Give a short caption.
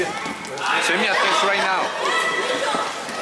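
Voices of players and spectators calling out in a gym hall during an indoor youth soccer game, with a few sharp knocks of the ball on the hard floor.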